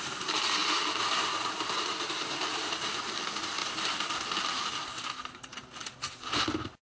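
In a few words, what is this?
cereal pouring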